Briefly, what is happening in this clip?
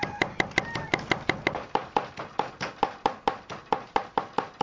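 A knife chopping dried red chilies on a thick round wooden chopping block.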